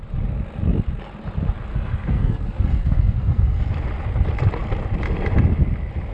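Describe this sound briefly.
Wind buffeting the microphone over the rumble of a Marin Rift Zone full-suspension mountain bike's knobby tyres rolling down a rocky dirt trail.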